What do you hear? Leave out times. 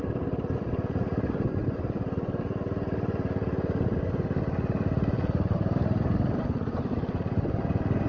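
Small motorcycle engine running steadily while riding along a rough dirt track.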